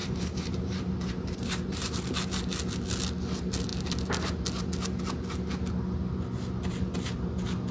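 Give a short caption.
Small brush dabbing and stroking a wet white coating onto the cork footbed of a Birkenstock sandal: a run of short, scratchy brush-on-cork clicks, with a steady low hum underneath.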